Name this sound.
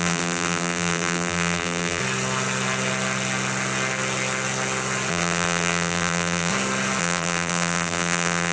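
airplane engine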